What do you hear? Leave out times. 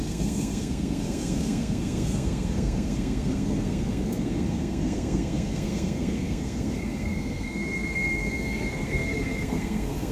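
Freight train cars, covered and open hoppers, rolling past: a steady rumble of steel wheels on rail, with short high-pitched wheel squeals now and then.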